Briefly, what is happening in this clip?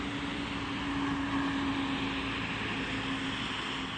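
John Deere 3650's six-cylinder diesel engine working hard, pulling a reversible plough through heavy, wet soil.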